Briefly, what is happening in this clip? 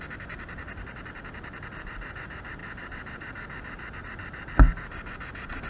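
Small radio swept across stations as a ghost box, giving static.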